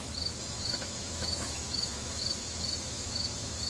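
A cricket chirping in a steady, even rhythm, about two high chirps a second, over a faint hiss, with a few faint clicks.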